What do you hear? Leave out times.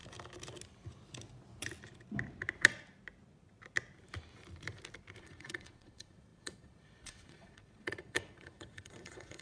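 Small screwdriver working out the screws that hold a hard disk drive's spindle motor: scattered light clicks and scrapes.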